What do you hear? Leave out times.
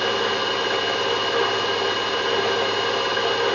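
Milling machine spindle running with a steady high whine.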